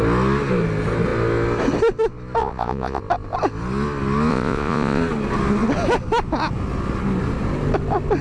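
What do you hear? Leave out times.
Yamaha MT-07's parallel-twin engine accelerating.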